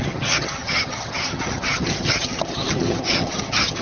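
A hiker's footsteps and trekking-pole strikes on a dry, leaf- and grass-covered trail, sped up four times, giving a quick run of rustling, crunching strokes at about three a second.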